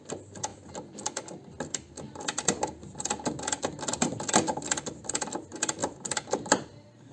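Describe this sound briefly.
Ratchet wrench clicking rapidly in short runs while undoing a 13 mm bolt.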